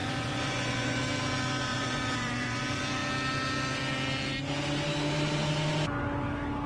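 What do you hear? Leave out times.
Metabo DH 330 benchtop thickness planer running steadily as a rough-sawn board is planed down to thickness, its motor whine shifting in pitch a few times.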